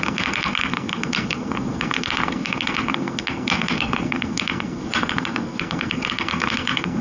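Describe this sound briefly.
Fast continuous typing on a QK60 mechanical keyboard with lubed and filmed KTT Strawberry linear switches, an aluminium plate, full foam and ABS dye-sub keycaps: a dense run of keystroke clacks.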